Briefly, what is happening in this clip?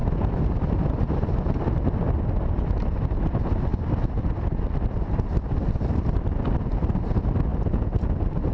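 Steady wind buffeting on the microphone of a camera mounted outside a moving truck, over the dense low rumble of the vehicle running on a gravel road.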